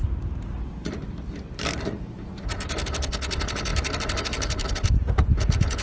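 A tool tightening the bolt of a solar panel end clamp on its mounting rail: a fast, even clicking, about fifteen a second, starting about two and a half seconds in and lasting some two and a half seconds, with scattered clicks and a brief scrape around it.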